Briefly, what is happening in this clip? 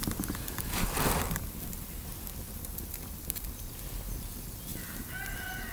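Wood campfire crackling under a grill.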